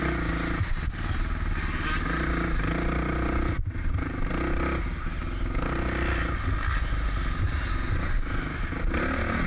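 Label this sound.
motorcycle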